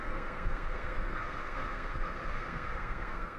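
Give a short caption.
Steady wind rush buffeting the microphone of a camera riding on a moving bicycle, mixed with the hum of tyres rolling on a concrete road.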